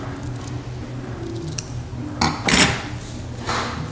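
Scissors cutting through the excess satin-like ribbon, heard as two short snips a little over two seconds in, the second louder.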